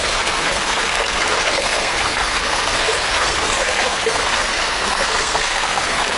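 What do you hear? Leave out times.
A forest stream running steadily: a continuous rush of flowing water with many small splashes and trickles through it.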